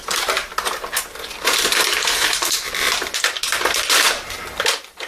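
Rigid clear plastic blister tray clicking and crackling as it is handled and flexed to work an action figure free, with a thicker run of crackling in the middle.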